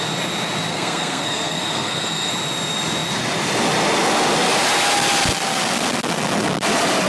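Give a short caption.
Jet engines of jet-powered exhibition dragsters built as steam locomotives, first running with a high steady whine.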